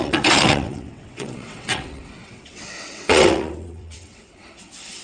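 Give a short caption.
Padlock and sliding steel bolt on a metal door being unlocked and drawn back.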